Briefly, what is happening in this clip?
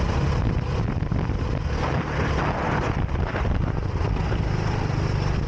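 Rental kart engine heard onboard at racing speed, running hard for a whole lap section. Its note drops and rises again several times as the kart slows for corners and accelerates out of them.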